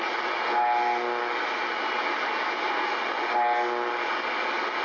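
Icom IC-R8500 shortwave receiver in AM mode being tuned across the 25-metre band: a steady hiss of static and band noise, broken three times by a brief buzzing tone of about half a second as the dial passes signals.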